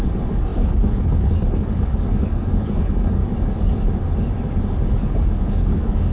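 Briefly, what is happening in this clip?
Steady low rumble of a car driving along a road: engine and tyre noise with no sharp events.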